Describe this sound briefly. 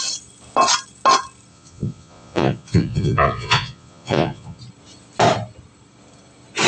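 Stir-fried bitter gourd sizzling in a black non-stick wok.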